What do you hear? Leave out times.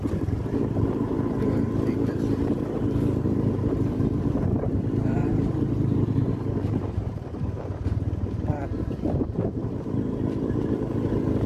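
Motorcycle engine running steadily while riding at low speed.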